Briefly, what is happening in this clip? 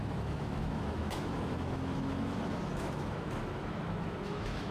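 Steady road traffic noise, a continuous rumble of passing vehicles, with a few sharp clicks.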